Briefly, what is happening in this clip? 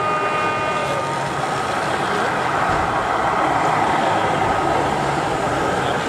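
Steady din of a busy exhibition hall.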